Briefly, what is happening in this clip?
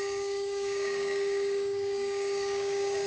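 Water-cooled spindle of a CNC wood router running at speed with a steady high whine, its bit engraving a pattern into an MDF board with a hiss of cutting.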